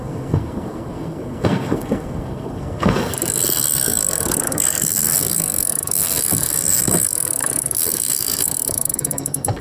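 A fishing reel being cranked while a hooked fish is fought, heard as a steady hiss of turning gears with small mechanical clicks. A quick run of rapid clicks comes near the end.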